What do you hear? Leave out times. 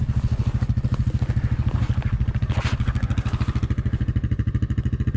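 ATV engine idling with a steady, rapid low pulse.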